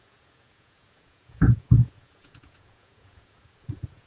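Two low thumps about a third of a second apart near the middle, followed by a few faint high clicks and a small knock near the end, over near silence.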